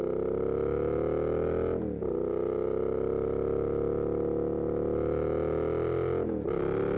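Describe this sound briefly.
Triumph Thruxton RS 1200 cc parallel-twin engine through a Weslake exhaust, accelerating up through the gears.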